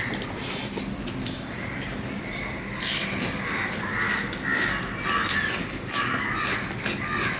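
Eating by hand: fingers mixing rice and curry on a plate and chewing, with a few sharp mouth smacks, the sharpest about three and six seconds in. Harsh bird calls sound in the background, strongest in the middle.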